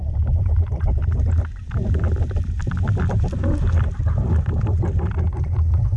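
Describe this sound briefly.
Underwater sound picked up by a cased action camera.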